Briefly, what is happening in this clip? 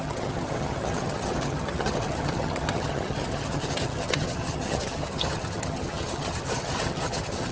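Fireplace crackling over a steady hiss of rain.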